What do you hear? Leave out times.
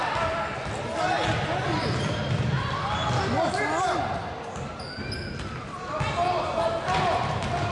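Basketball bouncing on a hardwood gym floor during play, with spectators shouting indistinctly in a large gym.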